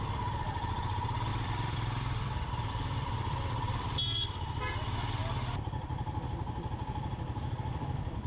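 Motorcycle engine running steadily while riding through slow, crowded traffic, with a short high horn beep about four seconds in.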